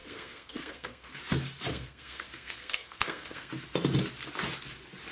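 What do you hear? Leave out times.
Bubble wrap and plastic film crinkling and rustling as a wrapped bundle is cut open with a utility knife and the wrap is peeled away. It is a busy, uneven run of crackles throughout.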